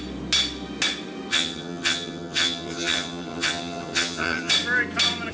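Hand hammer striking a red-hot 80CrV2 high-carbon steel blade on an anvil, a steady rhythm of about two blows a second, each with a short metallic ring.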